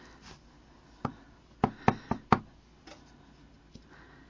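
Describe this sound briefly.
Sharp wooden taps of a small wood-mounted rubber stamp knocked on an ink pad and pressed onto a paper tag on a tabletop.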